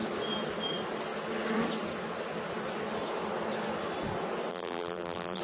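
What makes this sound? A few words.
insect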